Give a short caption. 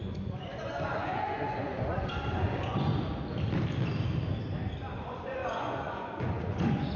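Futsal play in an echoing sports hall: players' voices calling out over the thuds of the ball being kicked and bouncing on the wooden court.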